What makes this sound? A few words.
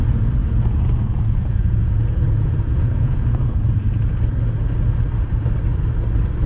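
airplane engine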